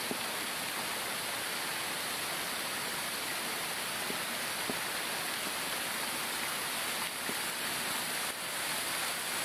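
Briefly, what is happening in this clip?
Waterfall of many thin streams splashing down over moss-covered rock: a steady, even rush of falling water.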